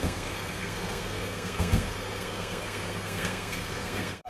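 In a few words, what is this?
background noise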